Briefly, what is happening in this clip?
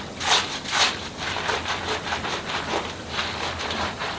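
Hands scrubbing a shampoo-lathered scalp and long hair.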